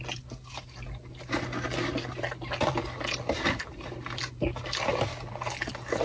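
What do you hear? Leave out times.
Close-miked chewing and crunching of fried chicken.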